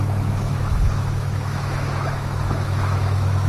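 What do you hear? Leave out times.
Motorboat engine running steadily at an even pitch: a low, unbroken drone.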